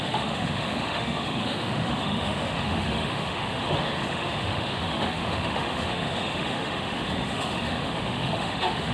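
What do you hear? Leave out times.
Heavy rain falling steadily, with a low rumble underneath and occasional drops ticking.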